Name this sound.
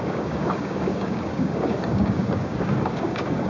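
wind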